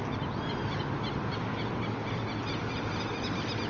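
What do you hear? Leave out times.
Outdoor ambience of many birds chirping over a steady wash of road traffic noise.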